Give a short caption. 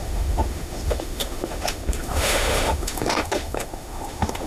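Close-up mouth sounds of a person eating rice and chicken curry by hand: wet chewing and frequent lip smacks and clicks.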